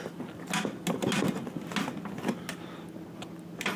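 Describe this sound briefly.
Scattered clicks and knocks of handling as the power cord is unplugged and plugged back into an open computer power supply. The clicks are irregular.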